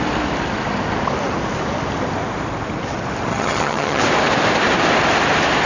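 Sea surf washing on the shore, mixed with wind on the microphone, as an even rushing that swells louder about three and a half seconds in.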